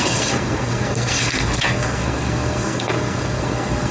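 Small paper cards being handled and positioned: a few brief rustles and light taps scattered about a second apart.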